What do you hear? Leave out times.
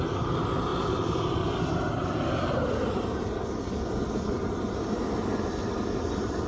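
A gas burner roaring at the wood-fired tub of melting lead, a low rumble with a tone sliding down.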